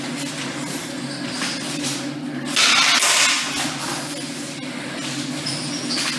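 Two training cutlasses clashing twice, about half a second apart, each strike ringing briefly as it fades.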